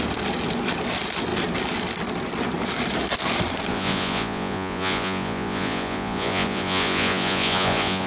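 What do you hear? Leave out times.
Clear plastic bags crinkling and crackling as hands pull and unwrap them.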